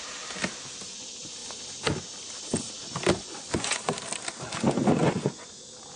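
Cardboard box being opened by hand: slit packing tape pulled and flaps pried up and folded back, with a string of sharp cardboard clicks, scrapes and knocks in the second half, over a steady high hiss.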